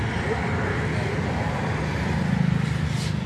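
Road traffic noise: a steady low rumble of passing vehicles, swelling about two and a half seconds in.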